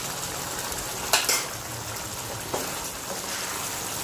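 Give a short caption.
Pork menudo stew simmering in a pan: a steady bubbling sizzle with a few faint pops.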